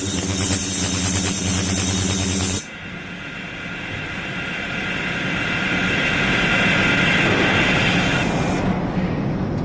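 Ultrasonic cleaning tank buzzing loudly with a high cavitation hiss, then cutting off abruptly about two and a half seconds in, as the ultrasonic output is switched by its controller. A quieter sound follows that swells slowly and then fades.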